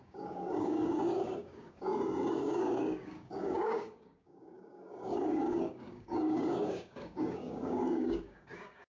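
Rottweiler barking at something outside: a string of loud, deep barks, about one a second, as it guards the house.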